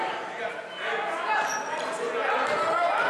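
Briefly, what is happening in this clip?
Sounds of a basketball game in a gym: the ball bouncing on the hardwood court, with many short sharp clicks, and players and spectators calling out, all echoing in the large hall.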